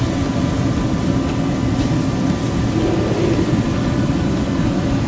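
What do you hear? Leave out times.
Gas wok burner running with a steady low rushing noise under egg noodles frying in a carbon-steel wok, with a few sharp clinks of a metal ladle against the wok.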